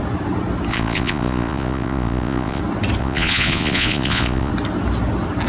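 A metal knife blade cutting through a soft baked jackfruit cake and scraping on the baking paper beneath it. There are a few short crisp scrapes about a second in, and a longer, louder crunchy scraping around three and a half to four and a half seconds in.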